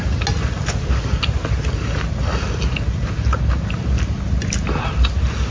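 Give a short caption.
A person chewing and eating a mouthful of rice vermicelli noodles with chilies, with scattered short clicks of chopsticks and a metal spoon in the ceramic bowl, over a steady low background rumble.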